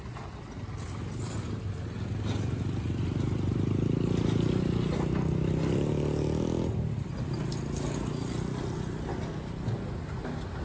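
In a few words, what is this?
engine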